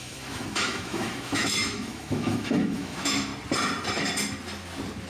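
Plastic-wrapped steel parts of a barbell rack being handled in and out of a cardboard box: plastic foil crinkling and metal parts clinking, in a string of short bursts.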